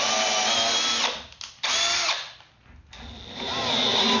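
Milwaukee cordless drill with a countersinking bit drilling pilot holes up into wood, in several short runs, each starting with a rising whine as the motor spins up.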